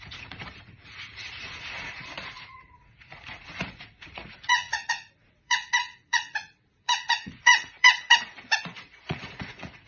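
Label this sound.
squeaky toy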